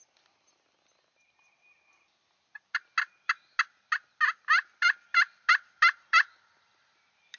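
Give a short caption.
Turkey yelping.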